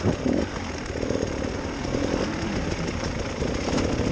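KTM enduro motorcycle engine revving up and down unevenly as the bike is ridden over a rough, rutted dirt trail, heard from the onboard camera with rumble and wind noise.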